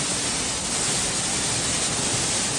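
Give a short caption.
Automatic gantry car wash running, with rotating brushes and water jets making a steady rushing, hissing spray.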